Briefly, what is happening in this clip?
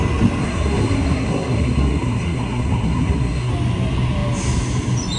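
Passenger train running through the station with a steady rumble.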